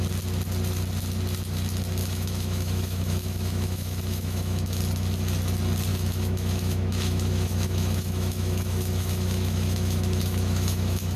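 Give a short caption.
Stick (shielded metal arc) welding: the electrode arc hisses and crackles steadily, with a low hum underneath, dipping briefly a few times.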